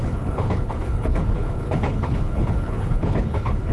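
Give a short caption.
Toyama Chihō Railway 10020-series electric train, on ex-Eidan 3000-series running gear, heard from inside the car while running between stations: a steady rumble of wheels on rail with repeated rail-joint clacks and a faint, steady high-pitched whine.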